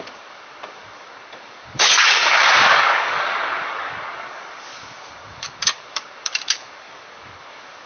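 A single gunshot, its report echoing and dying away over about three seconds. A few seconds later comes a quick run of about six sharp clicks.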